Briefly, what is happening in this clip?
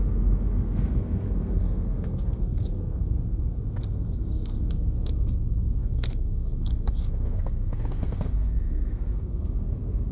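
Road and engine noise inside a moving car: a steady low rumble with scattered light clicks.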